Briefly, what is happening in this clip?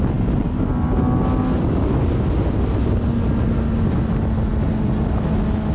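Motorcycle engine running at road speed under heavy wind rush on the microphone.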